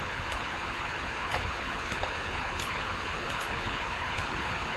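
A few faint, scattered clicks from a computer mouse and keyboard over a steady hiss of the computer's cooling fan, running hard because the Mac has overheated.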